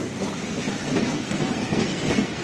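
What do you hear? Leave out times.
Two passenger trains passing each other on adjacent tracks, heard from an open coach doorway.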